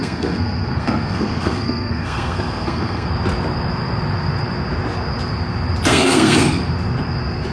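Crickets give a steady high-pitched chirring. Light clicks and taps come from hands working at the truck's firewall wiring. About five and a half seconds in, a brief loud noisy burst lasting under a second is the loudest sound.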